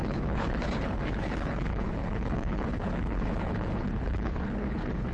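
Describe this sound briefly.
Monster truck's engine running loud under way, heard from inside the cab.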